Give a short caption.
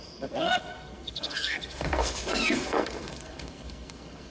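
Scattered animal cries over a quiet background.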